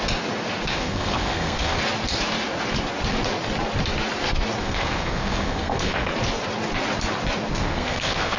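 Classroom room noise: a steady hiss with many small, irregular rustles and clicks from students handling their papers and books.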